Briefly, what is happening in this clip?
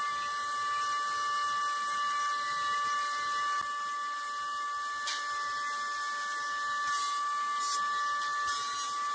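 Electric angle grinder with a sanding disc, its motor whining steadily over a hiss as the disc sands a pine tabletop.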